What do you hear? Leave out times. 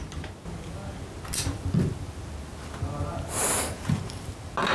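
Metal HSK-A63 work holders being seated in and lifted from a manual clamping head by hand: a few sharp metal clicks and knocks.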